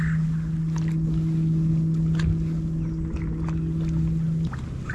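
Bow-mounted electric trolling motor running with a steady hum, cutting off suddenly near the end. A few light clicks sound over it.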